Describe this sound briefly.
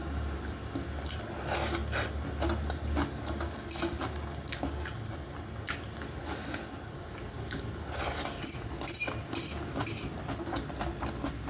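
Metal fork clinking and scraping against a steel plate in short, scattered flurries of sharp clinks.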